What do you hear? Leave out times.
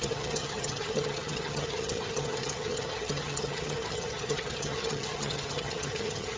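Stand mixer running steadily with its flat beater, creaming a butter and egg mixture: a constant motor hum with a rapid light clicking.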